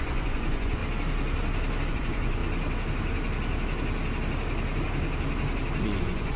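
Samsung air purifier's fan running steadily, a low rumble under an even whooshing hiss, as it works normally on power from a pure sine wave inverter.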